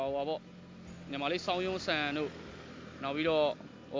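Speech in three short phrases, with a faint steady low hum behind it.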